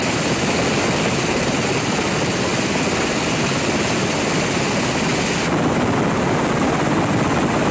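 Loud, steady running noise of a UH-60 Black Hawk helicopter's engines and turning rotor at close range, with the tone dulling slightly about five and a half seconds in.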